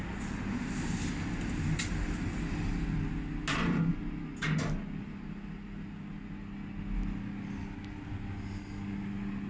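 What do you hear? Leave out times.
Inside an Otis passenger lift car: a steady low hum.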